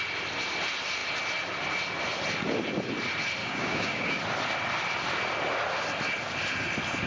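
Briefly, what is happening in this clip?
Twin Rolls-Royce Avon jet engines of a de Havilland Sea Vixen running on the ground with a steady high whine over a loud rushing noise.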